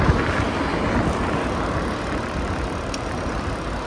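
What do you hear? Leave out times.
Road traffic passing on a busy main road, with wind noise on the microphone from riding. Several vehicles swell past and fade over a steady low rumble.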